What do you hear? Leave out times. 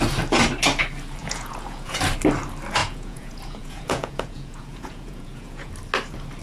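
Wooden spoon and spatula stirring wet kimchi paste and shredded vegetables in a basin.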